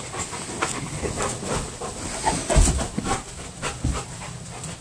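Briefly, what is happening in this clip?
A dog panting faintly while playing with a rope toy.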